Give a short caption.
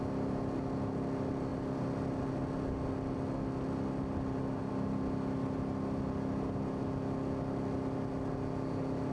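Sanger DXII ski boat's inboard engine running steadily at towing speed while pulling a barefoot water skier, its pitch holding level throughout, over the rush of the wake.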